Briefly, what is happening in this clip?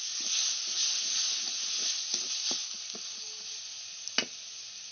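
Onion-and-spice masala sizzling in oil in a metal kadai while a spatula stirs and scrapes it against the pan, frying the ground spices.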